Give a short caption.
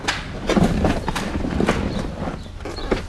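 Wheeled trash bin rolled over concrete walkway and sidewalk, its wheels rattling and knocking on the uneven slabs with a low rumble.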